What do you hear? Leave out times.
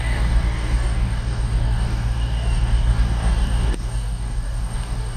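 Diesel multiple unit engines idling at a platform, a steady low drone.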